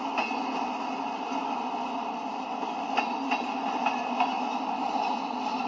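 Manifest freight train's boxcars rolling past at steady speed, a continuous rumble and rattle of cars and wheels. Sharp paired clacks come a few times as wheel sets pass over the rail.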